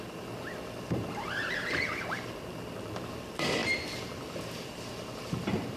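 A screen-printing squeegee dragged across the silk-screen mesh, pushing plastisol through it: a thump and then a squeaky scrape about half a second in. After that comes a sharp metallic clack with a brief ring as the aluminium-handled squeegee is set down on the screen frame, and a few lighter knocks near the end as the screen is lifted.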